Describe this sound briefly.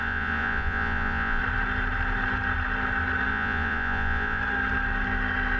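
Kubota BX compact tractor's three-cylinder diesel engine running steadily while it drives the front-mounted snowblower throwing snow, with a steady high whine over the engine.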